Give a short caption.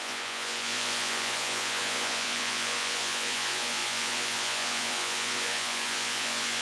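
Tesla coil firing 2.5-million-volt arc discharges: a loud, steady buzz on an even pitch with dense crackling hiss.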